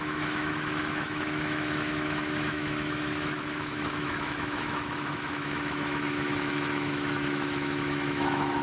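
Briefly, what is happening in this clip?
Outboard motor running steadily at speed, with the hiss of water rushing past.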